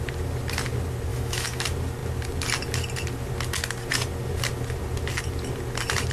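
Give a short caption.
A 3x3 speed cube being turned fast by hand: quick, irregular clicks and clacks of its plastic layers snapping round, in short flurries.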